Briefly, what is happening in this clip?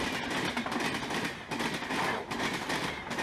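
Passenger train coaches passing at speed close by, wheels clattering rhythmically over the rail joints.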